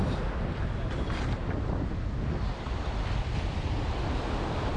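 Wind buffeting the microphone over the steady wash of surf breaking on a sand beach.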